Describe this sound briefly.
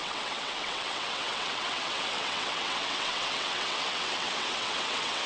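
Running stream water: a steady, even rushing hiss with no breaks.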